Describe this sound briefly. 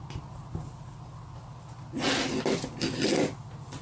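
Hands handling craft materials at a table.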